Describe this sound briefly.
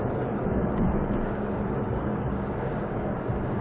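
Car engine and road noise heard from inside the cabin of a moving car.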